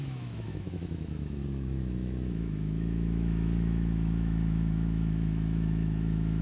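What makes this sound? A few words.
motorcycle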